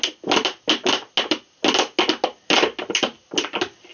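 Thin clear plastic drinks bottle crinkling and crackling as it is handled and squeezed: a quick, uneven run of sharp crackles, about four a second.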